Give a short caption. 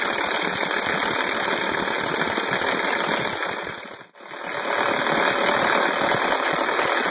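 DeWalt cordless impact wrench hammering an impact-rated hole saw through a steel enclosure top of two 1/8-inch layers.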